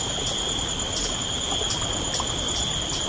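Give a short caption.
Rainforest insects calling: a steady high-pitched buzz.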